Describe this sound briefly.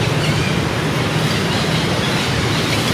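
Steady outdoor background noise.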